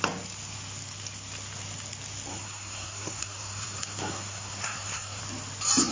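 Egg fried brown rice sizzling faintly in a pan, with a few light knocks and scrapes, the loudest about six seconds in.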